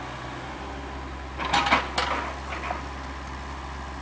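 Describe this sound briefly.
Intermittent sharp scrapes and crunches of shovels digging into dirt and gravel, over the steady low running of a mini excavator's diesel engine.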